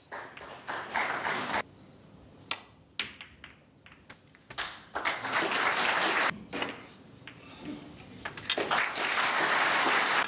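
Audience applauding in three short bursts, each cutting off abruptly, with a few sharp clicks in between.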